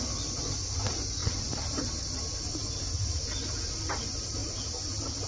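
Steady high-pitched insect chorus, with a few faint ticks.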